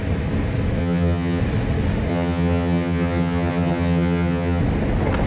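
Wind howling through the gap of a cabin door: a steady low rumble with faint whistling tones. One short click comes near the end.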